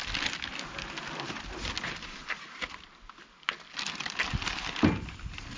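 Clear plastic packaging bag rustling and crinkling as a boxed inverter is pulled out of it and handled, with a thump about four and a half seconds in as the unit is set down upright on the truck's wooden bed.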